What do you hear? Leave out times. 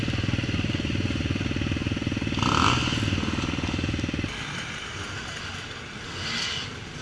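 Dirt bike engines running at idle close by.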